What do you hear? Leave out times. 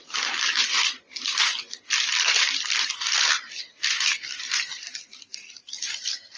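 Paper packaging of a pair of sterile surgical gloves being peeled open and unfolded: a run of crinkling, tearing paper rustles with short pauses between them.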